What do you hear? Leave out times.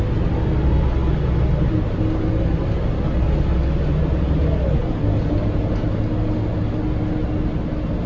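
Scania K230UB city bus heard from inside the cabin: its Scania DC9 five-cylinder diesel and ZF Ecomat six-speed automatic running with a steady whine over a low rumble that swells and eases. The interior fittings rattle and creak.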